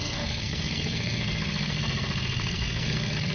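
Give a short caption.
Pneumatic impact wrench hammering as it drives a mower blade bolt tight.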